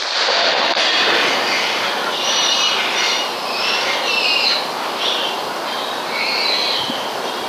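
A single sharp crack just after the start, then faint, wavering, high-pitched chirping calls over a steady hiss.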